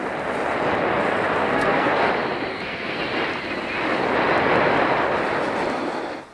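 Skis hissing and scraping over packed snow during a fast downhill run, mixed with wind rushing over the action camera's microphone. The noise swells and eases with the turns and briefly drops away near the end.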